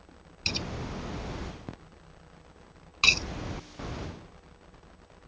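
A sharp click followed by about a second of rustling noise, twice: handling noise picked up by a microphone.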